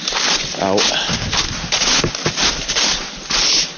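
Footsteps of a hiker walking along a trail, a quick, even run of steps, with a spoken word near the start.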